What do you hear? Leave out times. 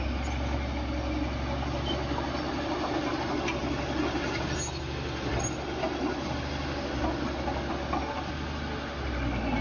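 Heavy diesel construction machinery running, its low engine drone easing off and coming back several times, with scattered short metallic squeaks and clanks.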